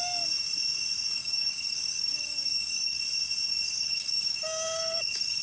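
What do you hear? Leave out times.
Steady, high-pitched drone of forest insects, unbroken throughout. Over it come a few short, arching calls.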